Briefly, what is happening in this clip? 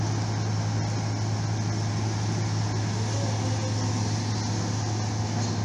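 Steady low drone of a ro-ro ferry's machinery while its bow ramp is lowered.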